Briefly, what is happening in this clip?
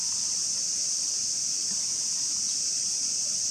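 Steady, high-pitched droning of insects, unbroken and even in level.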